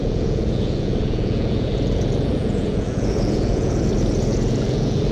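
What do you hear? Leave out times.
Go-kart engine running hard, its pitch rising and falling as the driver brakes and accelerates through the corners, with repeated tyre squeals from the karts sliding on the smooth indoor track floor.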